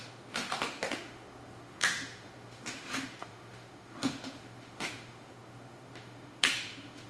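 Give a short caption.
Vinyl wrap film crackling and snapping in irregular sharp clicks as it is stretched over a curve and pressed down with a felt-edged hard card, a few strokes drawn out into short rasps.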